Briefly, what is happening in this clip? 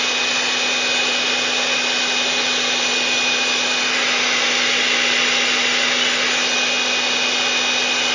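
Electric hand mixer running at a steady speed, its beaters whipping heavy cream toward soft peaks. It gives a constant motor hum with a high whine over it.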